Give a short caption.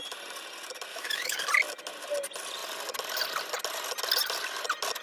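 Cricut cutting machine cutting vinyl.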